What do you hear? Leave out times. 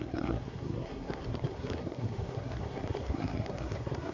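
Motorcycle engine running steadily as the bike rides along a rough dirt road, with wind rumble on the microphone and scattered knocks from the bumpy ground.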